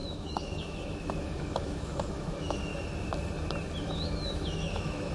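Footsteps on stone paving, a sharp click about every half second, with birds chirping. A low ambient drone slowly swells in underneath, growing louder toward the end.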